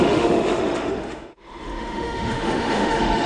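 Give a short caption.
Subway train running, with a dense rumble of wheel noise and high steady whines.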